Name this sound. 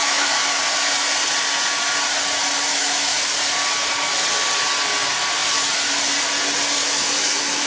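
hair dryer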